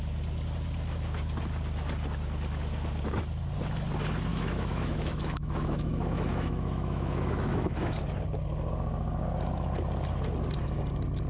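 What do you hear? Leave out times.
Range Rover Sport (L494) driving over loose gravel and dirt: a steady engine drone with tyres crunching over stones.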